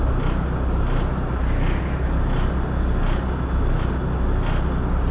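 Irisbus Citelis 18 articulated city bus's rear-mounted engine idling steadily while the bus stands at a stop.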